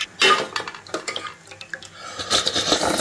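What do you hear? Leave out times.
Close-up eating sounds: ramen noodles slurped in repeated short bursts, with chewing in between and small clinks of chopsticks and a metal spoon against a thin aluminium pot and lid.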